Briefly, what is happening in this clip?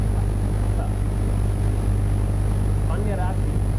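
A man talking steadily throughout, over a constant low hum and a thin high-pitched whine.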